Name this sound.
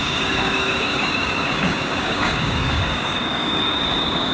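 tone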